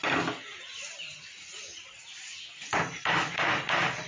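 Mallet striking the handle of a wood chisel as it cuts into a wooden board along a carving outline: sharp wooden knocks, three in quick succession, a pause of over two seconds, then five more.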